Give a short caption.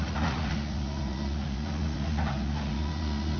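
Hitachi hydraulic crawler excavator's diesel engine running steadily at a low drone.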